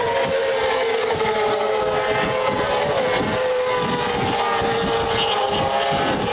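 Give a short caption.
Racing motorcycles running at high revs along the track, giving a steady high engine note that wavers slowly in pitch as they pass. Wind rumbles on the microphone underneath.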